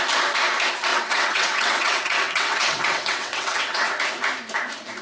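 Audience applause: many hands clapping in quick, irregular strokes, dying away near the end.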